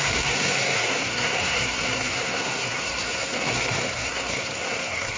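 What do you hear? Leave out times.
Motorcycle engine running at road speed with steady wind noise, heard from the rider's own bike.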